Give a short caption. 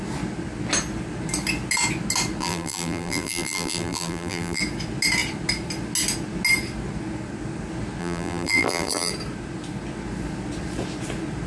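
A metal wire whisk clinking against a glass measuring cup.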